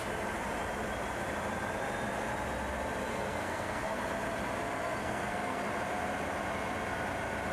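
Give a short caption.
Class 66 diesel locomotive's EMD two-stroke V12 engine running at close range, a steady hum.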